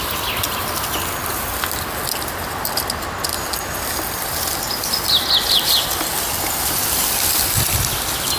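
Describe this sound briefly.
Outdoor ambience of small birds chirping and trilling at intervals over a steady background hiss.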